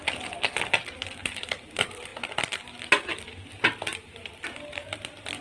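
Small fish sizzling in hot oil in a kadhai, being fried until crispy, with a spatula scraping and turning them in irregular strokes.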